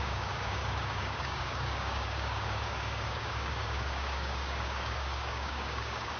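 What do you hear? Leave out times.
Water trickling and running in a backyard garden pond, a steady even splashing hiss.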